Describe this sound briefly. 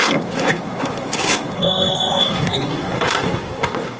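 Scattered light knocks and handling noises.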